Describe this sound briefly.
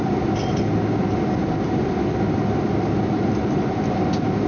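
Airliner cabin noise in flight: a steady, unchanging drone of engines and rushing air, heaviest in the low range.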